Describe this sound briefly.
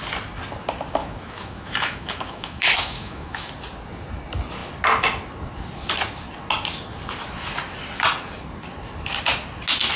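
Cardboard sleeve and hard plastic carry case being handled and turned on a table: scattered short scrapes, rubs and light clicks at irregular intervals.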